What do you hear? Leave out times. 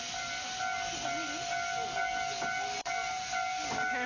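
Small steam train running.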